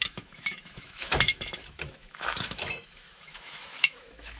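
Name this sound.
brake shoes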